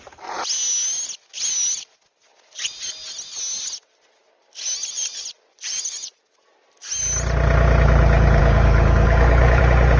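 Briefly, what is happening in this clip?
Short bursts of an Echo battery-powered chainsaw trimming branches, each cut off abruptly.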